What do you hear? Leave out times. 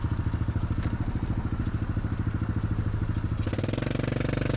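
Vehicle engine running under way, heard from inside the cabin with a steady pulsing note.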